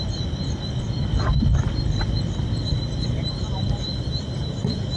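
Steady high-pitched trilling of crickets or similar insects, with a low rumble about one and a half seconds in and a single sharp knock near the end.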